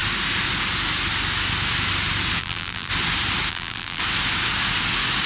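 Steady hiss with a low rumble beneath it, even throughout with no distinct events.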